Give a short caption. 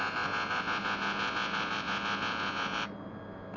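AC TIG (argon-arc) welding arc buzzing steadily as aluminium filler is built up into corrosion pits on the deck face of an aluminium cylinder head.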